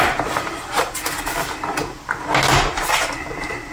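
Plastic handling noise as a credit card is worked along the edge of an all-in-one PC's display panel to unclip it: faint scrapes and light clicks, with a short run of sharper clicks a little past halfway.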